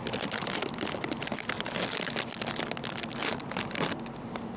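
Crinkling and crackling handling noise, a dense run of irregular sharp crackles like something being handled or crumpled close to the microphone, which stops about four seconds in.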